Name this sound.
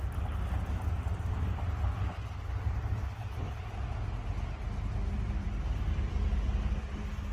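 car engine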